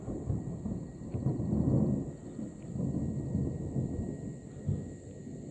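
Thunder from an approaching storm rumbling in a long low roll that builds to its loudest about halfway through and eases off near the end.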